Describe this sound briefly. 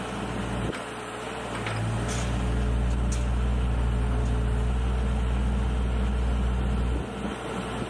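2022 CAT 216B3 skid steer's diesel engine running and working the loader hydraulics. Its low drone drops away and comes back several times as the load changes, with a few sharp knocks.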